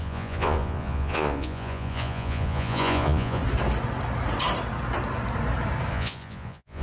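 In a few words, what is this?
tongs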